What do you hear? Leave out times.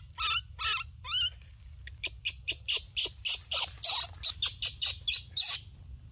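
Baby macaque crying.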